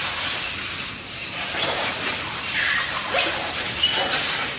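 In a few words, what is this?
factory noise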